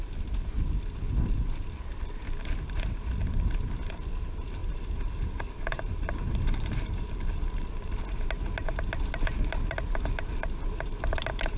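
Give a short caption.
Wind noise buffeting the microphone of a camera carried on a moving bicycle, with frequent sharp clicks and rattles.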